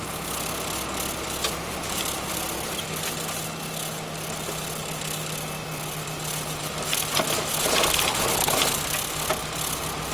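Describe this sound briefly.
Loaded gravel truck's diesel engine running steadily on the road, heard from the cab.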